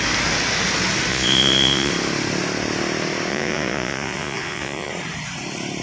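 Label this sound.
traffic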